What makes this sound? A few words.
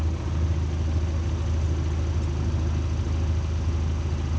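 boat engine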